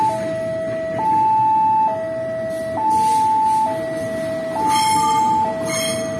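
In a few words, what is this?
crossing alarm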